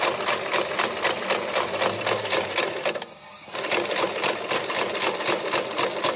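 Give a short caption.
Industrial shoe sole-stitching machine sewing through a sole with heavy thread.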